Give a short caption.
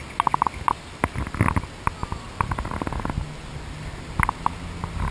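Handling noise from a hand-held camera being panned: scattered faint clicks and knocks over a low rumble.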